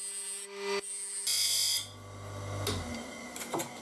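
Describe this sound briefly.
Electric saw-blade sharpener's grinding wheel grinding the teeth of a circular saw blade one tooth at a time.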